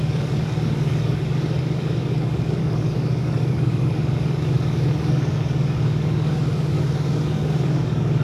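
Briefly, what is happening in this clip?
Amphibious assault vehicle's diesel engine running with a steady low drone, growing louder as the tracked vehicle comes through the shallows toward the beach.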